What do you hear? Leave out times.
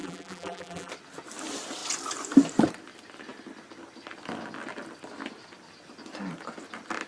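Rolled newspaper tubes rustling and crinkling in the hands as they are woven in a three-rod wale over a plastic bowl form, with irregular soft scraping.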